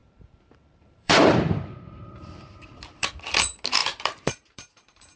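A single shot from a Ruger M77 Hawkeye II in .264 Winchester Magnum, fired without its muzzle brake, about a second in, with a report that dies away over about half a second. Near the end the bolt is worked to eject the spent brass case: a quick run of sharp metallic clicks and clacks with a light ringing.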